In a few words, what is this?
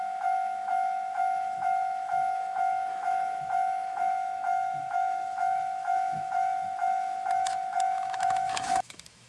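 crossing alarm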